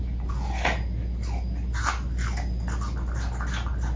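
Welsh Corgi puppy biting and chewing pieces of raw apple: a run of short, crisp crunches, with one sharp, louder crunch about half a second in.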